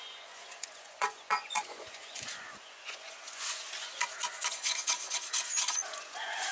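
A series of sharp knocks: three about a second in, then a quick run of about ten, roughly five a second, a few seconds later.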